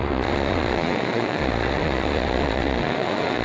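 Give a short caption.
Elk Falls rushing steadily, an even hiss of falling water.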